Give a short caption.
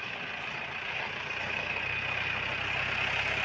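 Mahindra Bolero pickup's engine running as the vehicle pulls away and drives a round on a gravel track.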